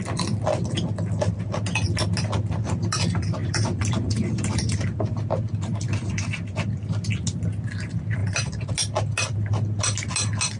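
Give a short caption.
Metal spoons clinking and scraping on ceramic plates of chatpate, mixed with crunchy chewing of the puffed-rice snack.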